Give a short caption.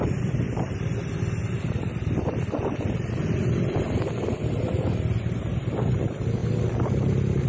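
Several adventure motorcycles riding past on a gravel track, their engines running, with wind buffeting the microphone.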